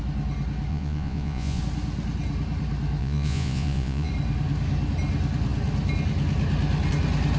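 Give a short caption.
NWP freight train passing close by.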